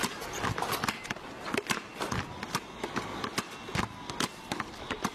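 Basketball game on a hardwood gym floor: a ball bouncing and players' shoes knocking on the boards in irregular sharp knocks, with a few brief sneaker squeaks, over a steady background of crowd noise.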